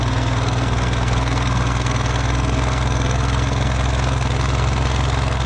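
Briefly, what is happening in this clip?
Irrigation pump engine running loudly and steadily at close range.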